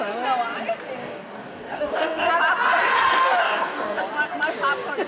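Several people chatting at once, overlapping voices with no single clear line of speech.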